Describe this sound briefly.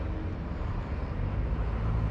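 Road traffic on a street: a steady low rumble of engines and tyres.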